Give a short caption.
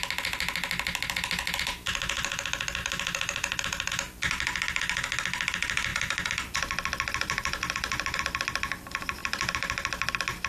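Fast typing on a Heejin 60% custom mechanical keyboard with lubed Novelkeys Nolives linear switches in an aluminum plate and GMK doubleshot ABS keycaps: a dense, steady clatter of keystrokes.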